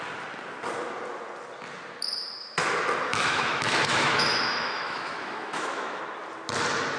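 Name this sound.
basketball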